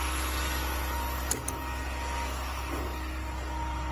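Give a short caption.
International DT466 7.6-litre inline-six diesel of a 2006 International 7300 bucket truck running steadily.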